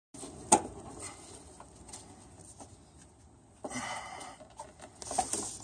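Small handling noises: scattered clicks, knocks and rustling as gloved hands work the plastic fuel-line connectors and hoses on top of a fuel tank, with one sharp click about a second in.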